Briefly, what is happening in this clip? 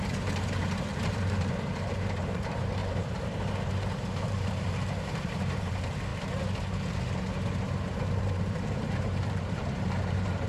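A farm machine's engine running steadily at constant speed: a low drone with a regular pulse that holds level throughout.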